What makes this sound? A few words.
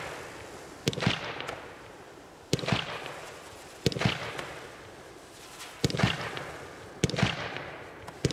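fireworks cake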